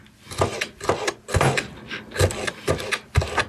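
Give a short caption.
Kitchen knife dicing green bell pepper on a plastic cutting board.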